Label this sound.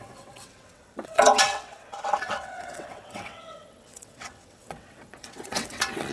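hand tools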